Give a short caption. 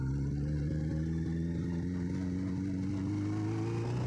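Motorcycle engine pulling away.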